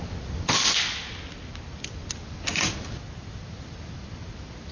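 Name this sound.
air rifle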